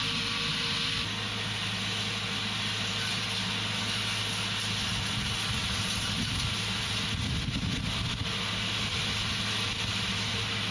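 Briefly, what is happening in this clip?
Tractor engine running steadily while powering a disc pre-pruner trimming trees.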